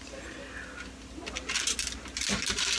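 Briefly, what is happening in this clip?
Wax paper and foil crinkling in bursts as the sheet under a block of fudge is handled and pulled, with a couple of sharp clicks.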